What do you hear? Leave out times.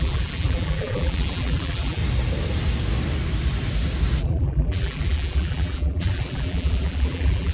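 Compressed-air gravity-feed paint spray gun hissing steadily as it sprays paint.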